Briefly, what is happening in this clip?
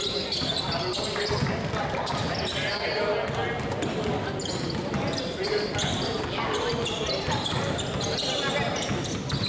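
A basketball game in a gym: a basketball dribbled on a hardwood floor and the busy sounds of play, under indistinct shouts and talk from players and onlookers that echo around the hall.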